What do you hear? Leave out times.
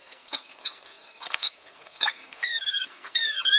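African wild dogs (painted wolves) twittering: many short, high-pitched chirping calls in busy bursts.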